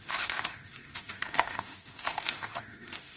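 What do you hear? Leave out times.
Hands crushing and crumbling chunks of gritty red dirt, the grains pouring down into a basin of muddy water, giving irregular gritty crunches and rustles.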